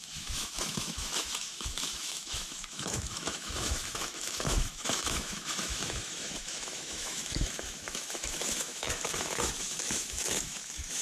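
Bubble wrap crinkling and rustling as it is pulled and crumpled off a bike frame by hand. There is an irregular run of crackles, with a few louder ones.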